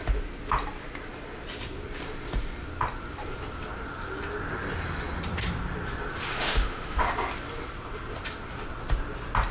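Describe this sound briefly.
Baseball trading cards being sorted by hand on a table.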